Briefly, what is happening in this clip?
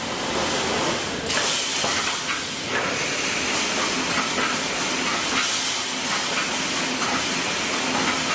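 Automatic wire mesh panel welding machine running, making a steady hissing, sizzling noise as it welds the mesh, with a few brief louder bursts of hiss.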